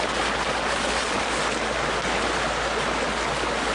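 Light rustling of a silnylon rain poncho as it is pulled on over the head and settled on the shoulders, over a steady rushing background noise.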